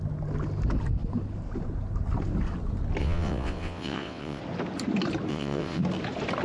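Ambience aboard a small fishing boat on calm water: wind on the microphone and water moving at the hull. A low hum fades out after about four seconds, with a couple of low knocks about a second in and scattered small clicks.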